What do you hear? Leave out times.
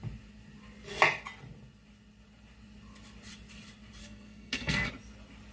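Kitchen knife cutting green plantain and knocking on a plastic cutting board.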